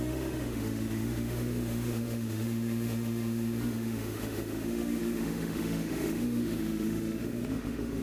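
Kawasaki ZX-10R superbike's inline-four engine running at a steady idle through its aftermarket exhaust.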